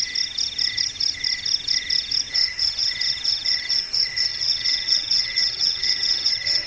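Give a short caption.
A night chorus of crickets chirping steadily.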